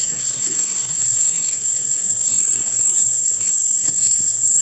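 Insects calling in one steady, unbroken high-pitched tone.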